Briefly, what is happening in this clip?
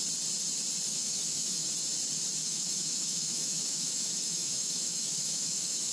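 Steady high-pitched hiss that never pauses or changes.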